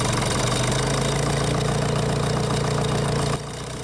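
Nuffield tractor engine running steadily under way, heard close to its upright exhaust stack. Its level drops suddenly about three and a half seconds in.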